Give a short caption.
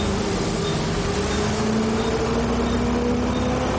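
Volvo B7TL double-decker bus's six-cylinder diesel engine and drivetrain heard from the upper deck under way, whining steadily higher in pitch as it accelerates.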